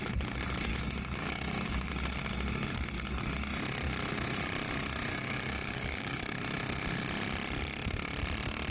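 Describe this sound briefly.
Flathead four-stroke kart engine running flat out on a dirt oval, heard from on board amid the drone of the surrounding karts and wind noise.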